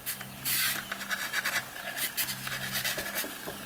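A few short, dry scratches and rustles of a china marker and hand against drawing paper, the loudest a little under a second in, over a faint steady electrical hum.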